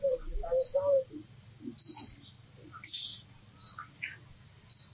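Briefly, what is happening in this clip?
Forest birds chirping.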